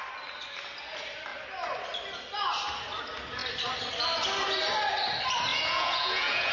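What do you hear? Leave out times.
Basketball game sounds in an echoing gym: a ball dribbled on the hardwood floor, short squeaks from sneakers, and players and spectators calling out.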